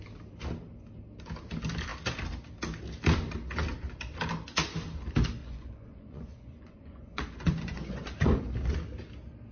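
Plastic laptop case parts clicking, tapping and knocking irregularly as they are handled and shifted, with a few louder knocks.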